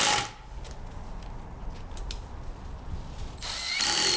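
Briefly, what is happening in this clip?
Ryobi RID1801M 18 V cordless impact driver hammering three 6 x 100 mm wood screws into a timber beam, one after another.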